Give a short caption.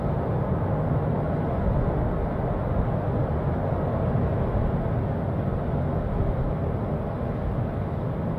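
Cumbre Vieja volcano erupting: a continuous deep rumble from the active vent, steady throughout.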